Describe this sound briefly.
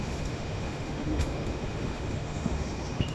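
Forest birds calling.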